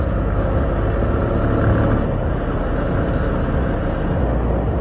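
Motorcycle riding at a steady speed: engine running under an even rush of wind and road noise.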